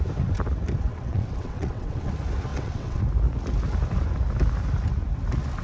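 Rain hitting the windshield and roof of a moving car in scattered ticks, over a steady low rumble of road and cabin noise on wet pavement.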